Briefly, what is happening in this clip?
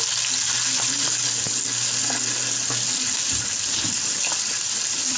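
Gaspereau (alewife) frying in hot oil in a cast-iron skillet: a steady sizzle with scattered small pops and crackles.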